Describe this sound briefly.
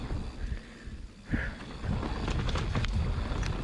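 Wind buffeting the camera microphone and tyres rolling over dirt on a fast mountain bike descent, with frequent clicks and rattles from the bike over bumps. The rush drops briefly a few times.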